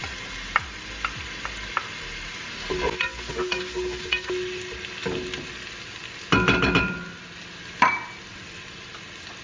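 Chopped onions and freshly added garlic sizzling in oil in a stainless steel pot, the start of a sauté, while a wooden spoon taps and scrapes through them. About six and a half seconds in there is a louder ringing clatter, and a single sharp knock a second and a half later.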